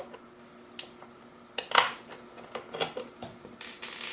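Small clicks and taps as a screwdriver and fingers work screws out of a Roomba's circuit board. About three and a half seconds in comes a denser metallic rattle of small screws being dropped onto the table.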